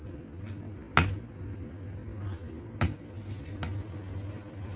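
Metal spoon stirring buko pandan dessert in a ceramic bowl, clinking sharply against the bowl twice about two seconds apart, with a softer clink after, over a low steady hum.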